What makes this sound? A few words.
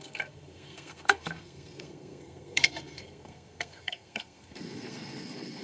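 kettle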